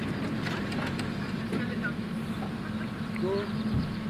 Gare de Poix-Saint-Hubert, Saint-Hubert, Belgique - Station ambience
Railway crossing bell, train coming, a few birds.
Tech Note : SP-TFB-2 binaural microphones → Olympus LS5, listen with headphones.